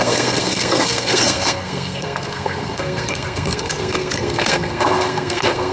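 Raw chicken pieces tipped into an aluminium pot of curry broth and stirred with a metal ladle, with a few sharp clinks of the ladle against the pot, the loudest about four and a half seconds in. Faint steady tones that change pitch in steps run underneath.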